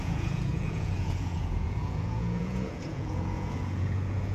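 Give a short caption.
Street traffic with a motor vehicle engine running close by, a low steady hum.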